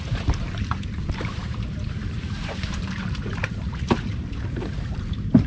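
Water splashing and trickling with scattered small knocks as a fish trap is handled and emptied, over a steady low rumble.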